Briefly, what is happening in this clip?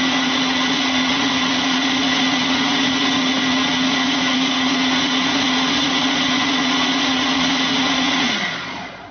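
Ninja BL492UK Auto-IQ blender's motor blending milkshake on its Blend program, a loud, steady high whine.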